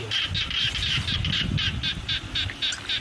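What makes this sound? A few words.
animal calls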